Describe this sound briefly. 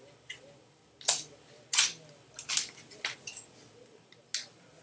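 Small craft scissors making short, separate snips, about ten irregularly spaced cuts, as a strip of green craft material is trimmed.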